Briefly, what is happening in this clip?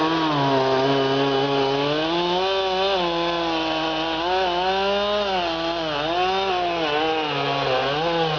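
Chainsaw cutting through a thick ash trunk.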